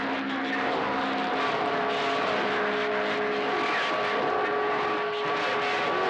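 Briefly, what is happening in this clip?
CB radio receiver, an RCI 2980, picking up strong long-distance skip: a steady wash of static with several steady whistles at different pitches from overlapping carriers coming and going, and faint garbled voices beneath.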